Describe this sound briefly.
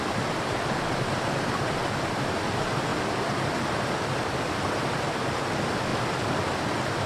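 Waterfall cascading over rock steps: a steady rushing of water.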